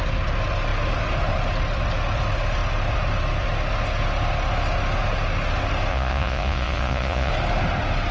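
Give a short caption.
Massey Ferguson 3060's 4.1-litre four-cylinder diesel engine running steadily under load while it pulls a four-furrow plough through the soil.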